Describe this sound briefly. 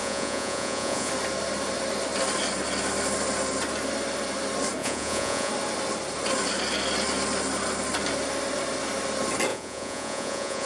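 Homemade PTO-driven hydraulic wood splitter running under load: the tractor's power take-off, geared up to drive a single-stage hydraulic pump at high speed, gives a steady mechanical whine while the splitter's ram works through oak rounds.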